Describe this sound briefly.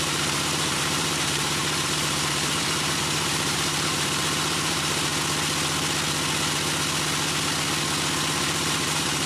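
A band sawmill running steadily while its blade cuts lengthwise through a teak log: a constant loud machine drone with a steady low hum under a hissing wash of noise.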